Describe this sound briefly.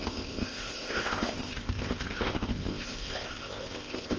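Mountain bike ridden over a rocky trail: a continuous rushing noise of tyres and moving air.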